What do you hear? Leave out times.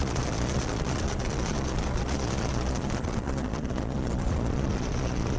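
Ultralight aircraft's engine and propeller running steadily in flight, a loud unbroken drone with wind rushing over the microphone.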